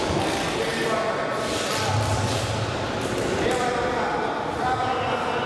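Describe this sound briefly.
Several overlapping voices calling out in a large echoing hall, with occasional thuds of fighters grappling on the ring mat.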